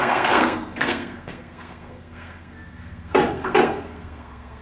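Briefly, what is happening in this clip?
The geared headstock of a Kent 13x40 gap lathe running its spindle steadily at 460 rpm.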